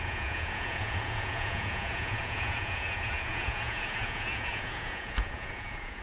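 Wind buffeting the microphone of a camera on a paraglider in flight: a loud, steady low rumble. A few brief high squawk-like sounds come near the end.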